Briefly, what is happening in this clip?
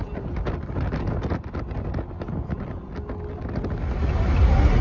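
Road and wind noise inside the cab of a moving Chevrolet pickup, with small clicks and rattles.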